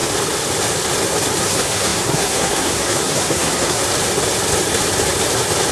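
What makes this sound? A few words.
stream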